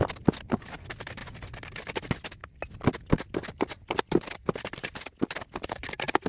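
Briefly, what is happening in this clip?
Steel shovel scraping into gravelly soil and broken rock and tipping the loads into a metal wheelbarrow.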